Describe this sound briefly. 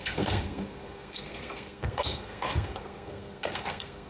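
Scattered clicks, taps and knocks of a cordless chainsaw's plastic housing being handled and turned over on a wooden tabletop.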